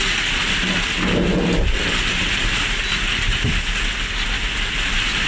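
Steady rain hissing, with a few low knocks about a second in.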